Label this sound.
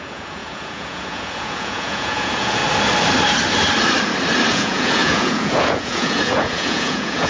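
freight train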